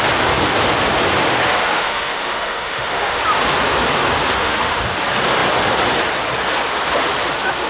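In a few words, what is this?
ocean waves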